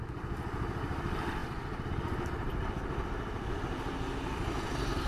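Motorcycle engine running steadily while riding, with road noise.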